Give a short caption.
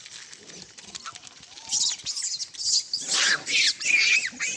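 A troop of rhesus macaques calling.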